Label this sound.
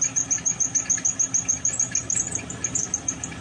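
milling machine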